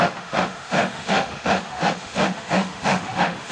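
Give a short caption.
GWR pannier tank steam locomotive No. 1501 working a train, its exhaust chuffing in regular beats. The beats grow louder and quicken steadily as the engine picks up speed, with a hiss of steam behind them.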